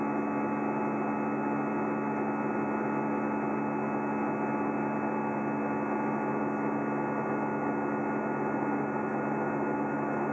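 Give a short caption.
Cabin noise of an Airbus A320 climbing after takeoff, heard from a seat beside the wing-mounted jet engine: a loud, steady drone of engine and airflow with several steady humming tones, unchanging throughout.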